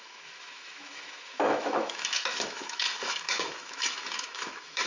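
Food sizzling faintly in the Cookeo's hot bowl on browning mode. About one and a half seconds in, dry farfalle pasta is stirred in with a wooden spoon, rattling and scraping irregularly against the pot over the sizzle.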